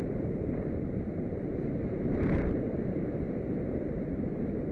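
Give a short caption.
Steady wind rush of air streaming past the onboard camera of a Multiplex Solius RC glider in flight.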